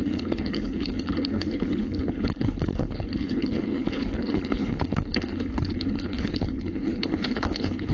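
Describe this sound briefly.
Bicycle riding fast over a rough grass trail, heard through a bike-mounted action camera: a steady muffled rumble of wind and tyres, with frequent knocks and rattles from the bumpy ground.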